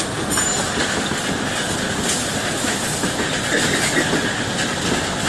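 Steady running noise inside a moving bus, its engine and tyres on a wet road, with a few short knocks and rattles about three and a half seconds in.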